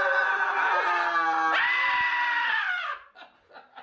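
Several people yelling and screaming together in long, held cheers that rise and fall in pitch, then stop about three seconds in.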